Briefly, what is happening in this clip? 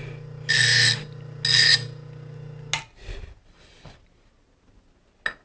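Bench grinder motor running as a part is held to the wheel in two short grinding bursts.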